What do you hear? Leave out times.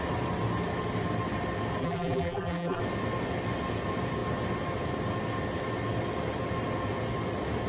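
Hydraulic power unit of a metal-chip briquetting press running, a steady hum with a whine on top.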